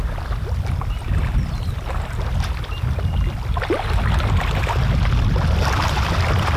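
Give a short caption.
Wind buffeting the microphone, a steady low rumble, with a rushing hiss that swells and fades a few times.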